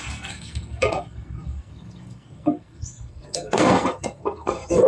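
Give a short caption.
Dishes being washed by hand in basins of water: water splashing and pouring, with clinks and sharp knocks of plates, cups and a metal pot.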